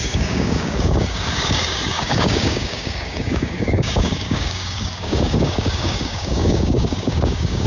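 Small electric dirt bike riding over a dirt trail, its running noise mixed with uneven wind buffeting on the microphone. The background hiss changes abruptly about three and a half seconds in.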